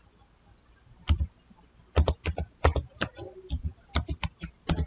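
Typing on a computer keyboard: a single keystroke after a quiet first second, then a run of a dozen or so quick, irregular key clicks.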